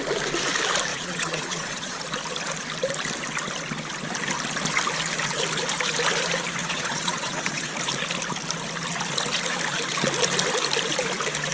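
Shallow river current flowing steadily, heard close to the water's surface.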